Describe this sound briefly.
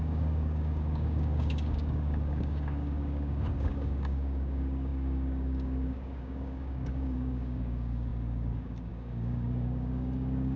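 Mazda Roadster engine and road noise heard from inside the car while driving along a country road.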